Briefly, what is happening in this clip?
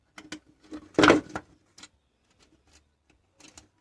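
Hands handling an opened cordless-drill battery pack's plastic case, lithium-ion cells and wiring: irregular small clicks, taps and rustles.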